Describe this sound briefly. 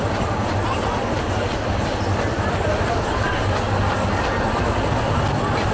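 Busy street ambience: many people talking over a steady low hum from cars creeping through the crowd in slow traffic.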